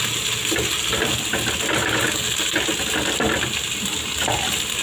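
Chicken breast pieces and sliced onions sizzling in a nonstick frying pan, with a wooden spatula scraping and knocking against the pan about six times as they are stirred.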